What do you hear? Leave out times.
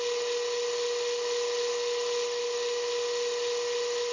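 An old metal lathe.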